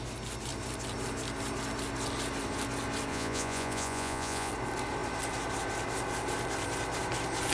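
A cloth shop towel soaked in acetone rubbing back and forth over a painted steel bracket, a steady scuffing over a faint low hum. The single-stage black paint wipes off because it was sprayed without hardener and never cured.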